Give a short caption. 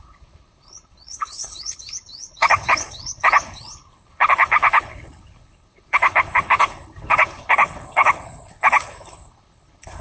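Animal calls: short bursts of a few rapid pulsed notes, repeated through most of the time.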